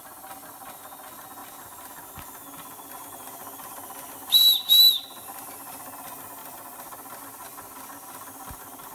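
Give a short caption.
Josef Falk 143/2 toy steam engine hissing steadily as steam builds, with faint ticking from the running engine and a thin tone slowly falling in pitch.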